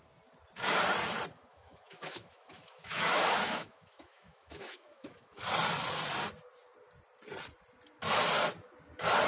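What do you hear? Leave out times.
A plastering trowel scraping across a wall, spreading and rubbing in grainy 1.5 mm silicate-silicone stone-texture plaster.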